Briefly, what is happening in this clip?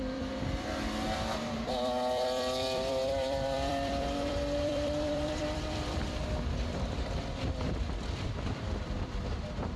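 BMW M2 Competition's twin-turbo straight-six pulling hard on track, the revs climbing steadily and dropping sharply at each upshift.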